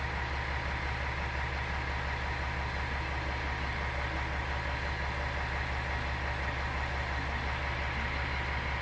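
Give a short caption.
Single-car diesel railcar idling at a station platform.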